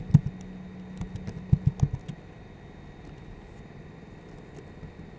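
Computer keyboard typing: a quick run of key clicks in the first couple of seconds, then it stops, leaving a steady low hum.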